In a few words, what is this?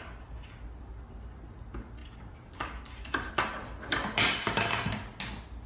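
cabinet door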